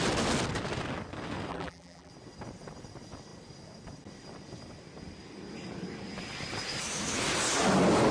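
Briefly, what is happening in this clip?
F/A-18 jet engines running loud as carrier jets pass close on the flight deck, with a high turbine whine over the noise.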